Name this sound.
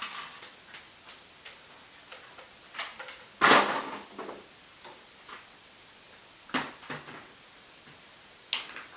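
juggling props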